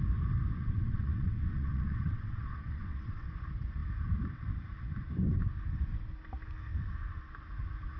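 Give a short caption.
Skis sliding over packed snow while being towed up a Poma button surface lift: a steady low rumble with hiss.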